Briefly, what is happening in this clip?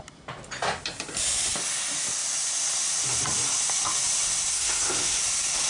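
A few sharp metal clicks and knocks of tooling and clamps on a milling machine table.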